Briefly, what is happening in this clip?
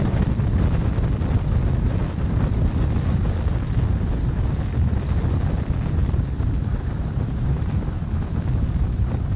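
Steady low wind rumble on the microphone and road noise from a car driving at road speed.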